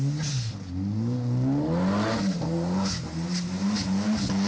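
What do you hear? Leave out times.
Toyota Celica GT-Four's turbocharged 3S-GTE four-cylinder engine revving hard and falling away again and again as the car spins and drifts on snow. There are bursts of hiss from the blow-off valve as the throttle lifts.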